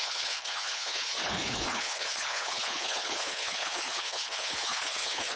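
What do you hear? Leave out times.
Steady hiss of water pouring down a pool's rock waterslide and splashing into the pool.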